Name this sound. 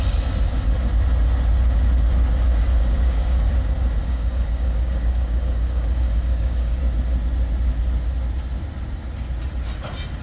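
diesel locomotive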